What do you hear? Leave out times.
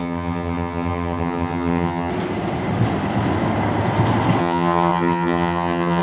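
Trams rolling past on street track.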